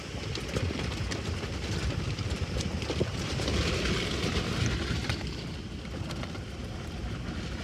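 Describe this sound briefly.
Car driving along a dirt road, engine and tyre noise heard from inside the cabin, growing louder through the stretch.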